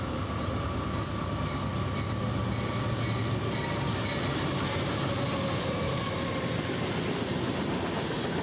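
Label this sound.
freight train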